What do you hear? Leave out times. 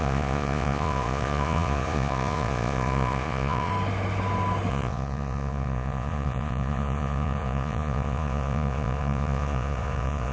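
Heavy earthmoving machine's diesel engine running steadily under load.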